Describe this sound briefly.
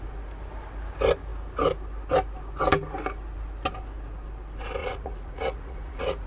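Large steel tailor's scissors cutting through fabric.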